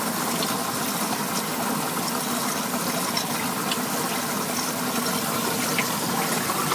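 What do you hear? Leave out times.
Water steadily trickling and splashing into a fish tank.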